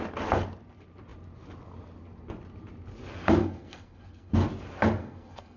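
A chef's knife cutting through a whole head of cabbage on a plastic cutting board: four separate knocks, the loudest about three and a half seconds in.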